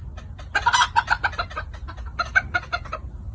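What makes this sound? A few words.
rooster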